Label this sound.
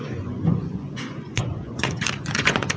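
knocks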